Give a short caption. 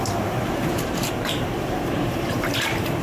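Liquid dripping off a freshly dipped candle back into the dipping vat: a few scattered drips and light taps over a steady low hum.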